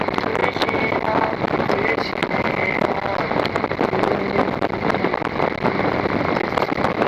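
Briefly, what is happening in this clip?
Loud, steady wind noise buffeting the microphone of a motorcycle at highway speed, with the motorcycle running beneath it.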